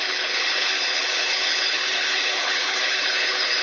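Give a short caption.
Bandsaw running and cutting a curved wooden workpiece with its template taped on: a steady sawing noise with a thin high whine, even throughout.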